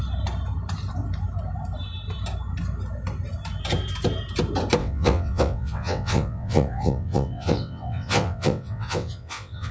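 Metal spatulas chopping and scraping ice cream mixture on a stainless-steel cold plate: a run of sharp metallic taps and clicks that comes faster and louder from about three and a half seconds in, over a low steady hum.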